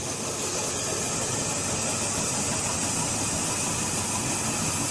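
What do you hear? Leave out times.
Belt-driven cotton-cleaning machine running steadily, its toothed drums stripping cotton from the boll husks: a constant loud mechanical din with a hiss, even throughout.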